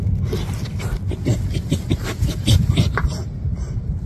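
White bull terrier puppy sniffing and snuffling right at the microphone: a run of short, irregular sniffs and clicks over a steady low rumble.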